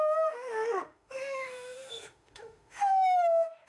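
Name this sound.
dog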